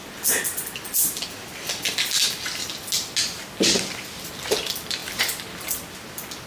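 Chocolate bar wrapper crinkling and crackling in short, irregular bursts as it is handled and opened by hand.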